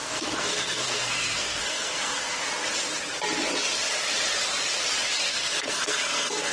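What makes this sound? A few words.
stirring pot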